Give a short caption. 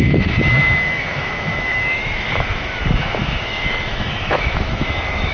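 ParkZone P-47 electric RC warbird's motor and propeller whining steadily overhead.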